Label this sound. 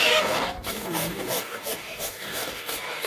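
scraping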